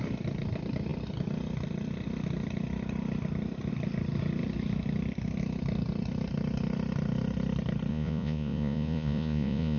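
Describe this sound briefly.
Motocross dirt bike engines running, with a steady low rumble.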